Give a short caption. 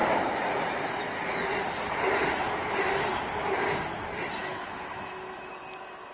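Container freight train's wagons passing close by: a steady rumble of wheels on rail with a regular clickety-clack.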